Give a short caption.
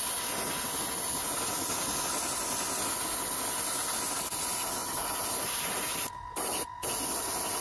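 Airbrush spraying thinned paint.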